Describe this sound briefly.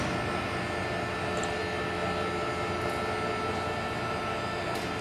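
Steady mechanical hum with several held tones over a noisy rush, from a cruise ship's machinery and ventilation.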